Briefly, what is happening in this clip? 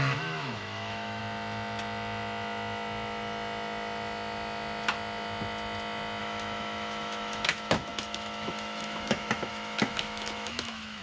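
Powered extrication tool running.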